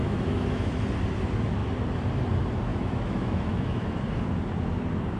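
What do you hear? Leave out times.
Road traffic: steady vehicle engine and tyre noise.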